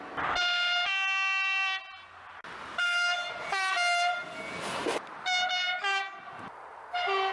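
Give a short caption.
A rapid string of French train horns. The trains give short, steady, pitched blasts, one after another, at several different pitches, with the noise of passing trains between them.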